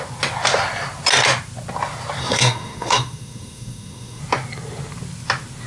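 Soft, irregular clicks and taps from handling 35mm slides while changing to the next slide: about seven sharp clicks, two of them louder, a little over a second in and about two and a half seconds in.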